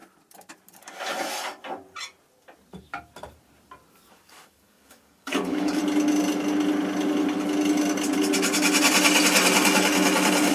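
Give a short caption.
Small clicks and knocks of an oak blank being fitted to a wood lathe's chuck.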